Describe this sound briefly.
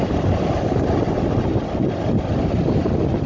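Surf on a choppy sea: waves breaking and washing in, with wind buffeting the microphone as a low, uneven rumble.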